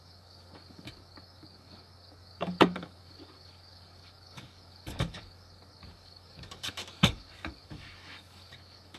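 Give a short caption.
Crickets chirping in a steady high trill, with scattered knocks and thumps from a person climbing into a pickup's bed under the camper shell.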